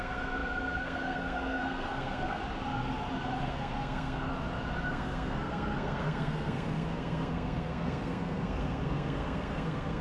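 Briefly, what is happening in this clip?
Toronto subway train running on its tracks: a steady rumble with whining tones that drift slowly in pitch.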